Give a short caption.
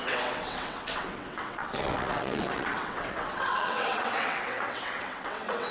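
Table tennis balls clicking off paddles and bouncing on tables in rallies, the close match's hits mixed with the ball clicks of other games around the hall, over steady background chatter.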